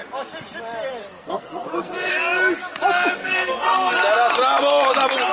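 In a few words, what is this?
shouting voices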